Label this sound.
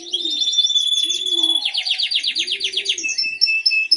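canary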